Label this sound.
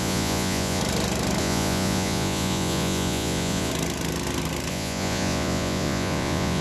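drilling rig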